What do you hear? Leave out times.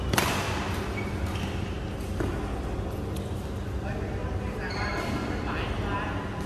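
Badminton rackets striking a shuttlecock again and again in sharp cracks during doubles rallies, with shoes squeaking on the court floor, echoing in a large hall.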